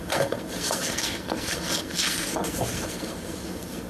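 A page of a large hardcover picture book being turned by hand: a quick run of paper rustles and soft flicks lasting about two seconds, starting a moment in.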